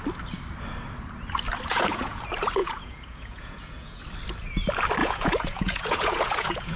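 Water splashing in two bouts, about a second in and again around four to six seconds in: a hooked carp thrashing at the surface as it is played in close on a fly rod.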